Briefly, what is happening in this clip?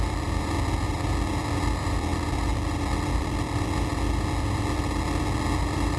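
Flight Design CTLS light aircraft's four-cylinder Rotax engine and propeller at takeoff power, a loud steady drone heard from inside the cockpit as the plane lifts off the runway and climbs.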